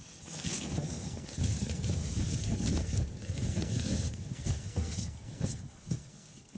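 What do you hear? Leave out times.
Nylon sleeping pads and tent floor rustling and scuffing as an insulated air pad is spread out and smoothed by hand, in irregular bursts.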